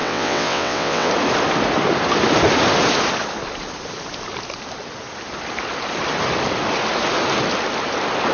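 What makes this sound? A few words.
ocean waves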